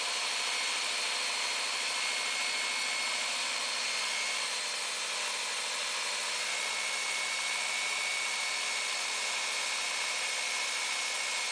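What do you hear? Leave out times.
KOR-IT K-806 electric core drill's 1500-watt motor running under load as its core bit, fed down on a drill stand, cuts into a concrete slab.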